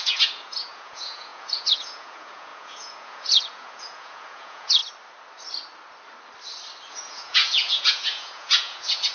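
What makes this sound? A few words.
bird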